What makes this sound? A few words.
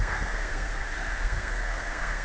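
background noise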